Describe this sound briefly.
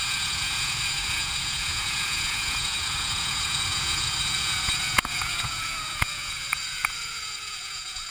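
Zip-line trolley pulleys running along a steel cable, a steady whine over wind rumble.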